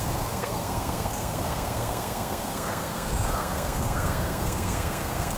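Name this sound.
birds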